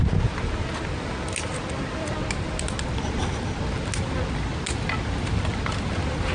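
Small dry twigs being handled and snapped by hand: scattered light clicks and snaps, with a dull knock shortly after the start, over a low steady rumble.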